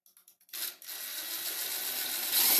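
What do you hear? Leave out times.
Cordless drill driving an H5 screw through a chrome cup holder into the table's unpredrilled end panel.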